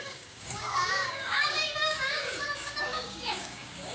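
Children's voices: high-pitched chatter and calling, loudest from about one to two and a half seconds in.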